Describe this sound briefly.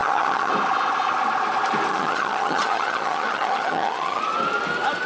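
Emergency vehicle siren running through its patterns: a rapid warble.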